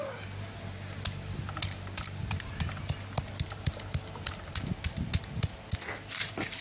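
Ginger and garlic being crushed with a handheld grinding stone on a flat stone slab (sil-nora): irregular knocks and clicks of stone on stone, a few a second.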